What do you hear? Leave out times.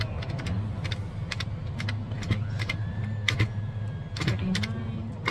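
Calculator keys being pressed in an irregular run of short, sharp clicks as a sum is tallied, over a steady low hum.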